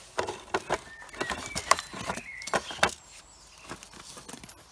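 Handling noise from a Husqvarna 236 chainsaw being taken apart: an irregular run of sharp clicks, knocks and rattles of its parts, thickest over the first three seconds, then a few scattered taps.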